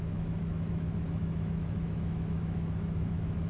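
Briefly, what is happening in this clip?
DHC-2 Beaver's engine and propeller droning steadily in cruise flight, a strong low hum under a rushing noise.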